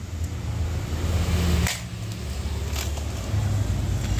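Hard plastic toy figures clacking against each other as a hand shifts them around in a plastic basket, a few sharp clacks over a steady low rumble.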